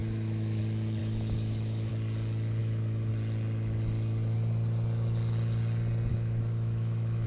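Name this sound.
fire pump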